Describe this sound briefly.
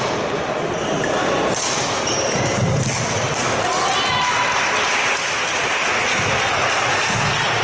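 Badminton rally: rackets striking the shuttlecock with sharp hits, feet thudding and shoes squeaking on the court floor, with a reverberant hall din of voices.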